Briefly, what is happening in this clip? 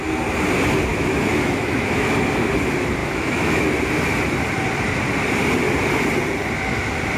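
A train running past at speed on steel rails.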